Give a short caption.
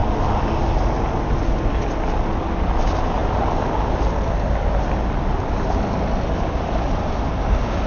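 Town-centre street traffic.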